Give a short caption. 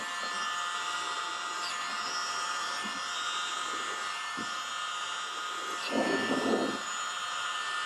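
Tiny handheld electric blower running steadily with a high, multi-toned motor whine as it blows wet paint outward across a canvas.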